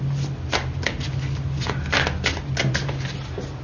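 A deck of tarot cards being shuffled by hand: a string of irregular short card slaps and flicks, a few a second, thinning out near the end.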